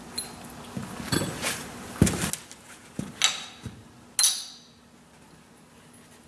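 Metal parts clinking and knocking as injector hold-down clamps and their bolts are handled and set on top of the engine: several sharp clinks and knocks, the loudest near the middle, ending about four and a half seconds in.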